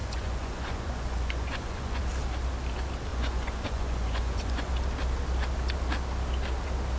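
A wooden utensil clicking and scraping against a wooden plate while eating, with light irregular ticks and some chewing, over a steady low rumble.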